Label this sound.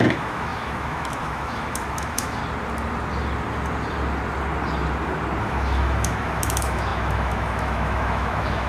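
screwdriver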